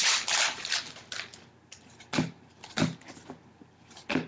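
Foil trading-card pack being torn open and crinkled for about the first second, then three sharp snaps as the cards inside are flicked through.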